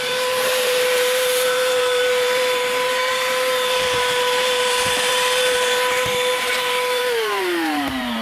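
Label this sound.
handheld vacuum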